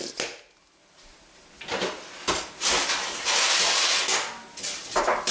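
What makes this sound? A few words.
mixing bowl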